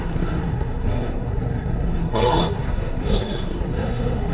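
Motorcycle engine idling steadily, with a vehicle horn giving one short toot about two and a half seconds in.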